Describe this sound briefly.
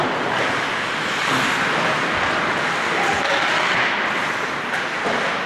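Ice hockey play: a steady scrape and hiss of skate blades on the ice, with a few sharp clacks of sticks and puck.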